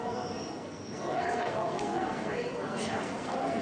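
A dog's thin, high whine in the first second, then a woman's voice talking softly to the dog, with two sharp clicks about a second apart.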